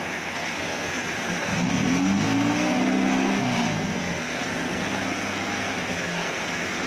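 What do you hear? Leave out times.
Off-road 4x4's engine revving up and falling back in repeated surges while the vehicle crosses a fast, muddy river.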